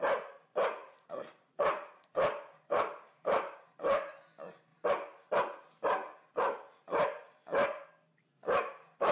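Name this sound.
dog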